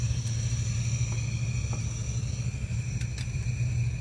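Remote-canister gas camping stove burning under a steel pot of water with a steady low rumble. Two light metal clicks about three seconds in as the pot's folding handle is handled.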